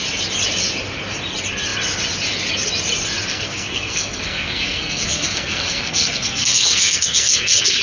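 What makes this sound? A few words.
budgerigar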